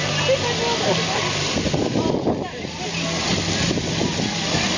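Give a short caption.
Outdoor chatter of passers-by with wind on the microphone.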